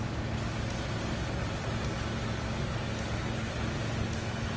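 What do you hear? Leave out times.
Light aircraft engine running steadily in cruise flight: a constant drone with a rushing noise under it, and no change in pitch.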